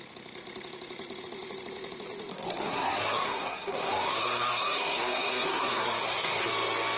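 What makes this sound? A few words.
leaf blower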